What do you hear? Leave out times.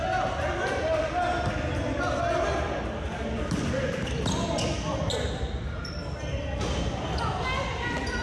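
Basketball dribbling and bouncing on a hardwood gym floor amid indistinct, echoing voices of players and spectators in a large hall.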